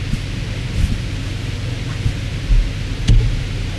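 Room tone in a pause: a steady low hum and hiss, with a low thump and then a single sharp click about three seconds in.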